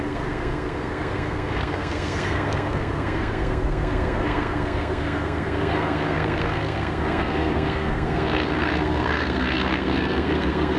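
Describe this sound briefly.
Piston-engined propeller aircraft flying overhead, a steady engine drone that swells and fades as the planes pass.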